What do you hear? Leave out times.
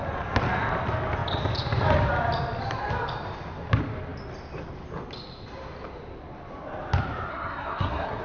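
A basketball bouncing on a hardwood court in a large, echoing sports hall, with players' voices calling out over it. The bounces are short, sharp thuds scattered through the play.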